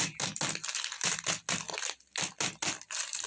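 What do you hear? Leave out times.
Plastic biscuit wrappers crinkling and crackling in quick irregular bursts as the biscuits inside are crushed by hand and with a wooden rolling pin.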